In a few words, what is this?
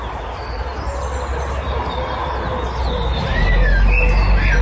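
birds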